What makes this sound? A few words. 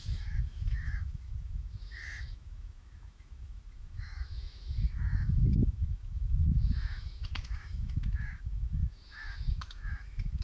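bird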